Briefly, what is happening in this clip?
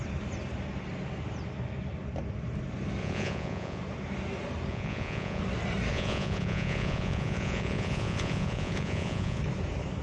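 Chevrolet Spin 1.2 MPV driving along a town road: a steady low rumble of engine and tyres.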